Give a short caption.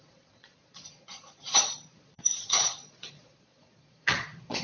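Kitchen clatter of dishes and metal utensils being handled: about half a dozen irregular clinks and knocks, a couple of them ringing briefly.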